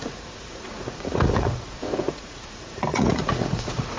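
The bottom cover panel of a pickup's center console bin being lifted out and handled: a soft knock about one and a half seconds in, then a sharper clack a little after three seconds, with small clicks after it.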